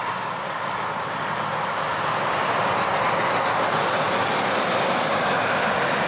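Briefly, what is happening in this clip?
Road traffic passing.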